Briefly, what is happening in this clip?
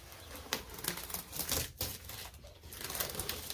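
Clear protective tape strips being peeled off the paintwork around a car headlight and crumpled into a ball in the hand: irregular crinkling and tearing crackles.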